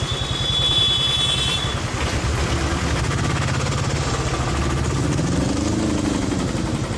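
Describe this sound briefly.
Royal Enfield Classic 350's single-cylinder engine running steadily while the motorcycle is ridden along a road, with road and wind noise over it.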